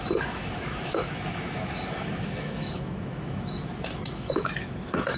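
Light clicks and knocks of hand tools being handled and set down: a few near the start, a quiet stretch, then a cluster of clicks near the end.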